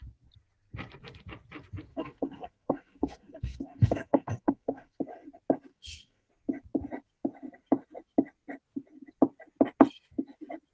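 Handwriting on paper: a quick, irregular run of short scratchy strokes, starting about half a second in and thinning out near the end.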